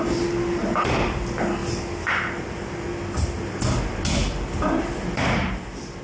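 Knife scraping and knocking against a singed sheep's head on a board: a handful of short, sharp strokes, the loudest right at the start and about five seconds in, as the burnt hair and char are scraped off.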